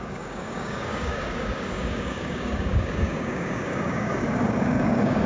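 Kingtech K102 model jet turbine running at low power while the model taxis on the runway: a thin high whine over a rushing hiss, growing steadily louder.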